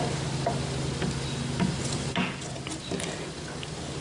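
Light metallic clicks and taps as a Zamak change gear is wiggled onto the keyed end of an Atlas lathe's lead screw, a handful of them scattered irregularly, the loudest a little past halfway. A steady low hum sits underneath.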